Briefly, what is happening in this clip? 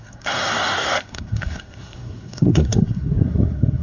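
Several short bursts from a cordless DeWalt drill/driver driving the bolts on a satellite dish mount's mast bracket, among sharp clicks and knocks of the metal mast and tools being handled. A low steady hum runs under much of it.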